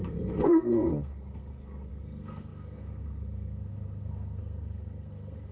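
A husky-type dog gives one short, loud talking howl about half a second in, its pitch rising and then falling. A steady low hum runs underneath.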